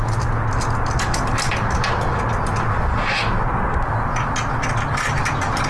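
Ratchet with an 11 mm socket on an extension, clicking as it loosens intake manifold bolts: a run of short, uneven clicks from the pawl and the metal socket.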